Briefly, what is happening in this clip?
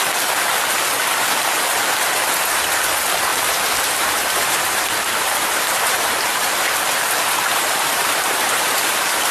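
Steady rainfall: an even hiss of rain with scattered ticks of single drops.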